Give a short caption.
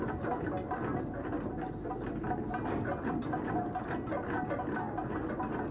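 Ship's anchor chain paying out over the windlass gypsy and down the chain pipe as the anchor is dropped: a loud, steady metallic rattling clatter of many rapid clanks that goes on without a break.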